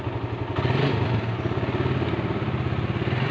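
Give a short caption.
Suzuki Satria FU 150's single-cylinder four-stroke engine running and revved in several blips.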